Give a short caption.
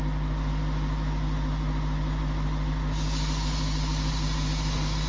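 Kenworth C500 bed truck's Cummins ISX diesel engine running steadily.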